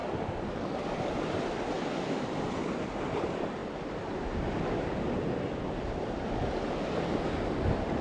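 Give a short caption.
Sea surf breaking and washing over shore rocks in a steady rush, with a few louder surges as waves break. Wind buffets the microphone.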